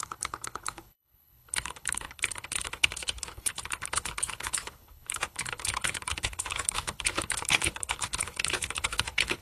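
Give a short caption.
A Razer Green clicky mechanical key switch pressed over and over in three quick runs of clicks. After a short break comes fast typing on a full mechanical keyboard, a dense stream of clicky keystrokes.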